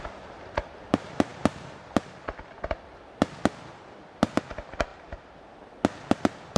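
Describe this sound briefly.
Aerial firework shells of a fireworks display bursting: many sharp bangs in irregular clusters, some fired in quick runs, with a noisy haze between the bangs.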